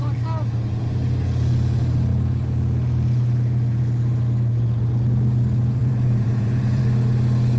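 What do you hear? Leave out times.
Vehicle engine running at an unchanging speed: a loud, even, low drone with no revving.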